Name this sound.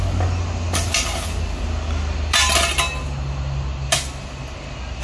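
knock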